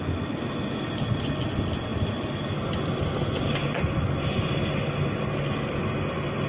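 Small jingles of a kitten's collar bell and scuffling as it wrestles a fish toy in a fabric hammock, with a sharp click about four seconds in, over a steady low background hum.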